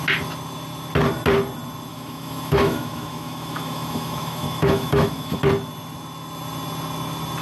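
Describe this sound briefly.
Scattered sharp knocks of a kitchen knife and produce against a wooden cutting board, coming in small clusters of two or three, over a steady low hum.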